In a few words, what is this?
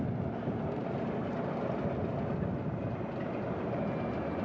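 vehicle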